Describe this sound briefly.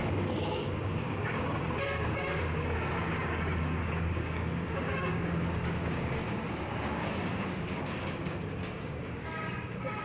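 Vehicle horns honking repeatedly over the steady rumble of passing road traffic.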